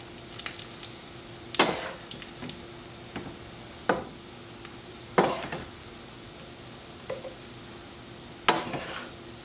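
Stir fry sizzling in a frying pan while a wooden spatula scrapes and tosses it, in separate strokes every second or two over a steady sizzle. The loudest strokes come about 1.5, 5.1 and 8.5 seconds in.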